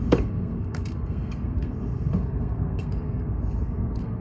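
Small metallic clicks as wire ring terminals and nuts are handled on the terminal studs of an electric motor's terminal box. One sharper click comes near the start, then a few fainter taps.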